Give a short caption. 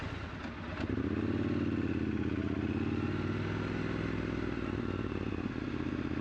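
Triumph Scrambler 1200 XC's 1200 cc parallel-twin engine heard from the rider's seat, pulling away and accelerating several times, its pitch rising through each pull and dropping as the throttle closes or the gear changes.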